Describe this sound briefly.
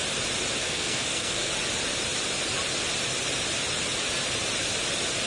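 Wide, tiered waterfall pouring over a long ledge: a steady, unbroken rush of falling water.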